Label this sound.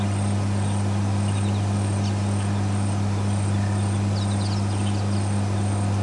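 insect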